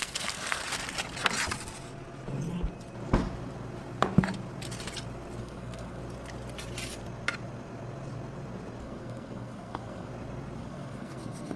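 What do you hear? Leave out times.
Kitchen food-prep sounds over a steady background hum.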